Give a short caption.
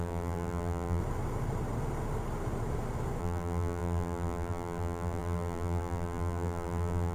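A 4x4's engine and drivetrain running steadily at low speed, heard from inside the cab, with tyre and rough-track noise. It is loud throughout, with no single knock or bang.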